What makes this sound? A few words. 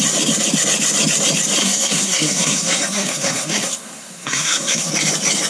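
whetstone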